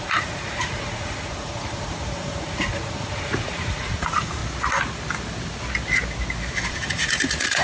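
Half a zucchini being twisted through the wider-blade side of a handheld spiral slicer, the blade cutting it into thick noodles: a dense run of quick, crisp scraping clicks near the end, after a few isolated clicks of handling.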